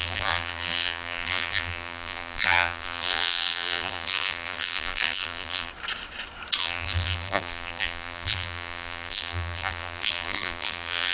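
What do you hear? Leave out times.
Close-miked eating of seafood ramen.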